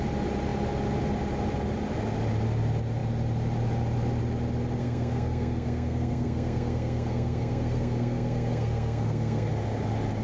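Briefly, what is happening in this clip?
Engine and propeller of a Jabiru light aircraft in flight, heard from inside the cockpit: a loud, steady drone whose low note shifts up or down a few times.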